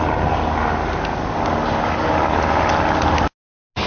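A steady engine drone with outdoor show ambience, broken by about half a second of dead silence near the end.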